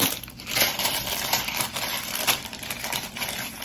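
A plastic smoothie-mix bag crinkling and rustling as it is handled, in irregular crackles.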